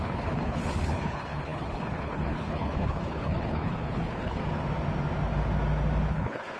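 EMD F59PHI diesel-electric locomotive running at a standstill, a steady low engine drone with a rushing noise over it. The low drone drops away suddenly about six seconds in.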